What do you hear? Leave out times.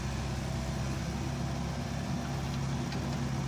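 Small Volvo excavator's diesel engine running steadily as it digs and loads garbage.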